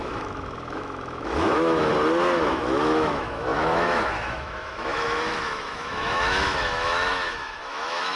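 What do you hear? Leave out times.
Snowmobile engine revving as the sled pulls away and is ridden across the snow, its pitch rising and falling over and over.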